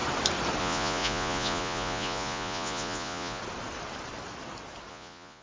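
Steady rain falling with scattered sharp drop ticks, gradually fading out and gone about four and a half seconds in.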